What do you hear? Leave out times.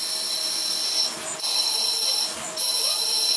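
CNC lathe cutting a spinning metal workpiece under coolant.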